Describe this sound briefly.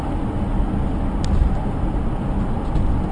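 Steady low road and engine rumble of a car driving, heard from inside the cabin.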